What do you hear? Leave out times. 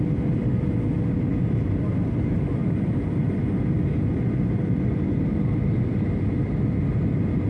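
Steady cabin noise inside a Boeing 737-800 on approach: the low rumble of its CFM56 turbofan engines and rushing airflow, with a faint steady hum running through it.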